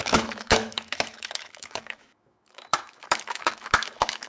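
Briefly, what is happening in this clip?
Objects crushed one after another under a car tyre.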